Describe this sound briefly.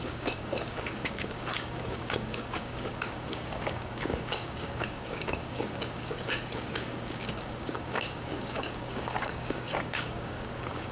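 A person chewing a mouthful of steak burrito close to the microphone.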